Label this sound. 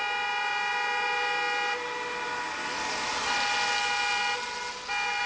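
car horn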